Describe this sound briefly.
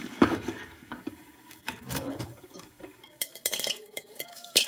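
Popcorn kernels popping in a West Bend Stir Crazy electric popper, ticking against its plastic dome lid.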